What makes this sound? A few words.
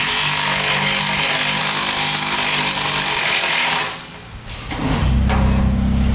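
power tool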